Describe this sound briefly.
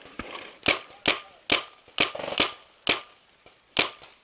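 Tippmann X7 paintball marker firing.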